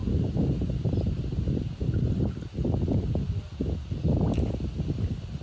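Uneven, gusty low rumble of wind on the microphone, with rustling, and a brief voice at the very start. A short sharp click comes near the end.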